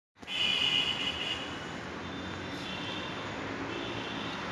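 Steady city traffic noise, an even rush with faint high whining tones in the first second and a half and again near the end; it cuts in abruptly just after the start.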